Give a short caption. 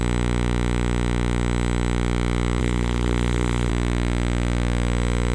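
Steady electrical hum and hiss with many evenly spaced tones, unchanging and unrelated to the play.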